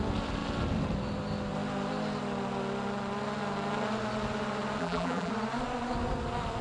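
Hubsan X4 Pro quadcopter's motors and propellers whirring in flight, as picked up by its own onboard camera. Several steady tones drift slightly in pitch as the motors adjust, over a low rumble.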